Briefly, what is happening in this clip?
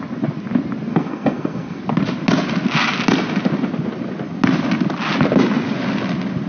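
Fireworks going off, many sharp bangs at irregular intervals.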